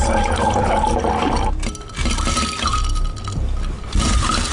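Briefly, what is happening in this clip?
A drink trickling slowly from a glass carafe full of ice into a drinking glass, with faint clinks of ice and glass.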